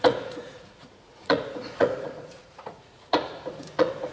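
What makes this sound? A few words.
brake slack adjuster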